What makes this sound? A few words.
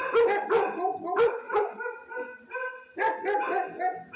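dog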